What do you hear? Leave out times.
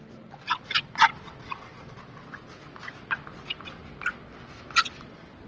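Chalk writing on a blackboard: faint, short scratches and taps of the chalk stroke by stroke.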